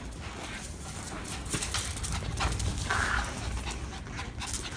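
Shih Tzu and kitten playing on a concrete floor: paws and claws clicking and scrabbling, with a brief higher-pitched sound about three seconds in.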